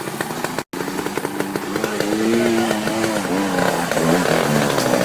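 Trials motorcycle engine revving up and down, its pitch rising and falling as the rider works the throttle; the sound cuts out for an instant about a second in.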